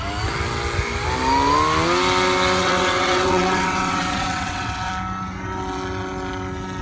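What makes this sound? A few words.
RC plane motor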